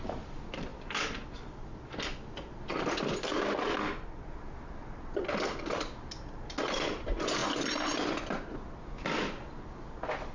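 Metal tools working on a bicycle cassette lock ring: intermittent bursts of rapid metallic clicking and clattering, each a second or so long with short pauses. The longest runs come about two and a half to three and a half seconds in and again about six and a half to eight seconds in. This is the lock ring being tightened down on a 7-speed cassette fitted with spacers onto an 11-speed hub.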